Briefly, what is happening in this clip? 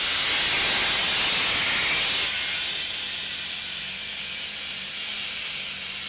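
Compressed air from a small tank charged to almost 1200 kPa rushing through a tyre inflator gun into an almost flat SUV inner tube.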